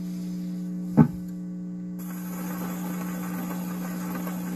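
Steady electrical hum from the RCA 331 radio-phonograph's amplifier. About a second in there is one loud thump as the pickup is set down on the spinning 78 rpm record. About a second later the record's surface hiss starts and runs on under the hum.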